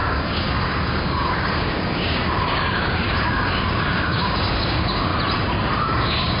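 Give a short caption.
Park ambience: many birds calling and chirping in short scattered calls over a steady background noise.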